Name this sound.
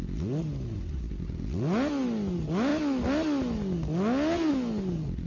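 motorcycle engine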